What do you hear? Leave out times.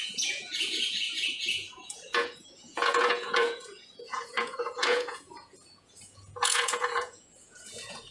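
Ratchet socket wrench tightening the oil sump drain plug after an oil change.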